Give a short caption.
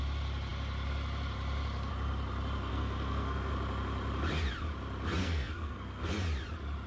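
Triumph Sprint GT 1050's three-cylinder engine idling steadily.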